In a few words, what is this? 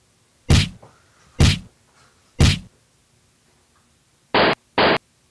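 punch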